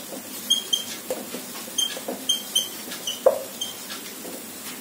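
Whiteboard marker squeaking faintly on the board in short, irregular strokes as words are written.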